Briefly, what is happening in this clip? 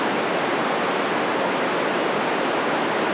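VHF FM amateur radio receiver on 145.800 MHz putting out steady open-squelch static hiss, with no SSTV tones coming through: no usable signal from the ISS is being received as it sinks toward the horizon.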